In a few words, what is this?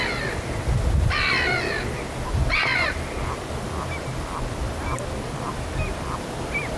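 crow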